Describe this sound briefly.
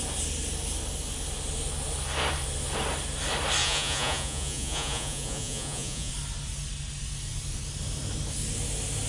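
Gravity-feed airbrush spraying paint: a steady air hiss that swells and eases in strength, over a low steady hum.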